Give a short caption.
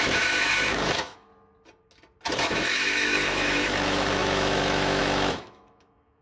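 Milwaukee M12 FUEL Hackzall cordless reciprocating saw cutting into a riding mower's hood, run in four bursts.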